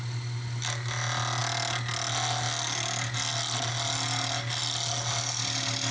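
Wood lathe motor humming steadily while a hand-held turning chisel cuts a spinning maple thimble blank. The hissing, scraping cut starts about half a second in, breaks off briefly a few times, and stops just before the end.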